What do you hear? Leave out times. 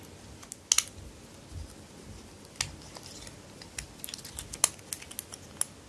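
Irregular small clicks and taps, a dozen or so at uneven spacing.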